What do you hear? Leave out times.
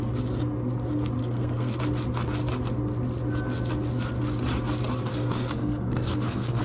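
Toothbrush bristles scrubbing quickly back and forth on a plastic light-switch plate and around its toggle, a rapid, continuous run of short brushing strokes. A steady low hum sits underneath.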